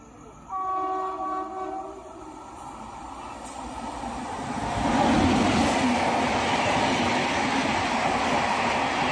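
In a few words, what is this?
train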